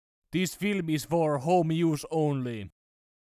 Speech > Solo speech
This film is for home use only
male, voice, warning, human, man, announcer, calm